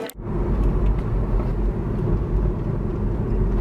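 City street noise with road traffic: a loud, steady low rumble that cuts in suddenly about a third of a second in.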